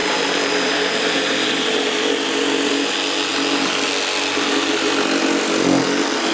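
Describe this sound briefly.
Festool PS 300 jigsaw running steadily as it cuts tight curves through a 28 mm laminate worktop with a chipboard core.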